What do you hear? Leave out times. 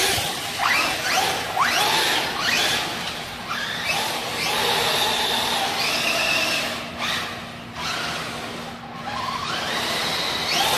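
Traxxas RC truck's electric motor whining up and down in pitch with the throttle while its tyres squeal as it drifts on smooth concrete.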